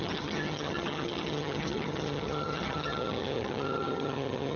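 Skid steer engine running steadily while its bucket dumps a load of dirt into a small metal trailer: a continuous rushing, rattling pour of soil and clods.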